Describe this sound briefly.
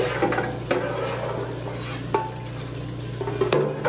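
Hot frying oil spraying from a filter machine's stainless steel wand into an empty fryer vat, splashing over the steel, over the steady low hum of the filter machine's pump.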